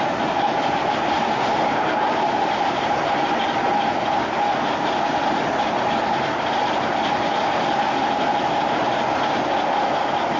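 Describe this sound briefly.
Interior sound of a Class 321 electric multiple unit running at a steady speed: the whine of its Brush TM2141C traction motors holds one steady pitch over the constant rumble of wheels on the rails.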